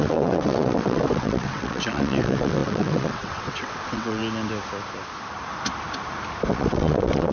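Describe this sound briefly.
Indistinct voices, with wind on the microphone.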